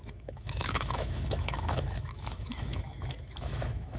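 A large dog crunching and chewing a treat close to the microphone, with wet mouth sounds; the crunching grows loud about a second in and carries on in a run of crackling bites.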